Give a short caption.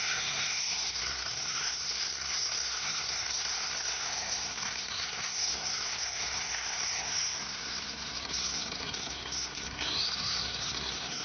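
Angle grinder grinding down a weld on a steel railroad switch point: a steady high whine with the rasp of the disc on the steel.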